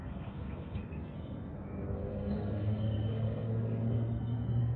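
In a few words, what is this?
ocean waves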